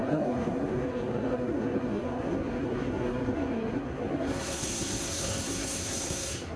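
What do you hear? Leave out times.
A DRS Class 68 diesel locomotive passes under power hauling container wagons, its engine hum giving way to the rumble and clatter of the wagons' wheels on curved track.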